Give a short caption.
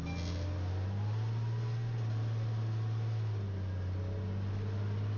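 New Flyer D40LFR diesel bus engine heard from inside the bus, running steadily at low revs with occasional clicks and rattles.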